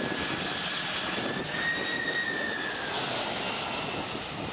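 Boeing 747 jet engines running on low final approach: a loud, steady rushing noise with a high whine that rises and then falls about two seconds in.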